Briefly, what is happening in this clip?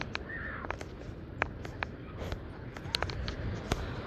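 Ocean surf breaking and washing up a sandy beach, a steady rush, with scattered sharp clicks throughout.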